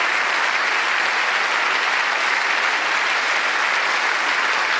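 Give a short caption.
A large audience applauding, dense clapping that holds steady throughout.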